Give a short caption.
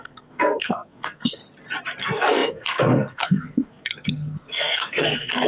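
Close-up eating sounds of two people eating meat and rice by hand.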